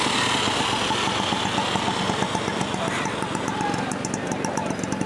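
Small engine of an auto-rickshaw running close by, a fast, even putter, over general street-traffic noise.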